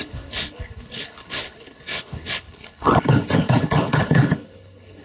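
Microplane zester rasping over lemon rind in quick strokes, about three a second. About three seconds in comes a burst of about eight rapid, ringing metal clanks: the grater tapped against the rim of a stainless steel bowl to knock the zest off.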